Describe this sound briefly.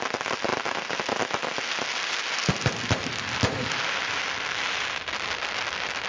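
Fireworks display: aerial shells bursting.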